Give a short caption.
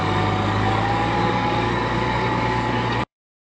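Diesel engine of a 1989 White/GMC Autocar roll-off truck running at idle, with a thin whining tone over it from the hoist's hydraulic system.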